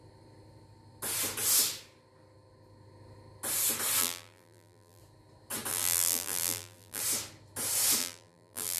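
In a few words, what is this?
steam iron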